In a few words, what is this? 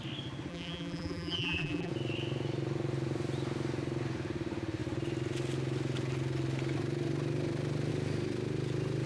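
engine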